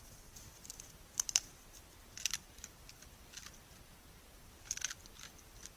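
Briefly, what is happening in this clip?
Steady hiss from a trail camera's microphone, with five or six faint, short crunching clicks from a wolf feeding at a deer carcass.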